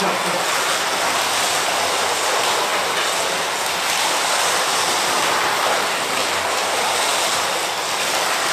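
Slot cars running around a plastic track: their small electric motors and tyres make a steady, even whirring hiss.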